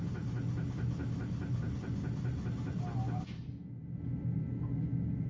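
Pit jack's drive running with a steady low hum, joined by a rapid, even clicking of about five strokes a second that stops about three and a half seconds in.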